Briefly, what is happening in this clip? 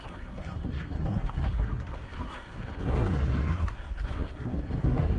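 Wind buffeting the microphone on open water.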